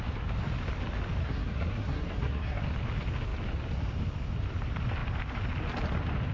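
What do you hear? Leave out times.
Wind buffeting a helmet-mounted GoPro 8 as a mountain bike rides a dirt trail, with the tyres rolling and scattered clicks and rattles from the bike over the ground.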